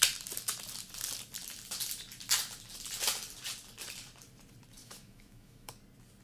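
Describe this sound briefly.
Upper Deck Series Two hockey card pack wrappers crinkling and tearing open in irregular bursts as packs are opened and the cards handled.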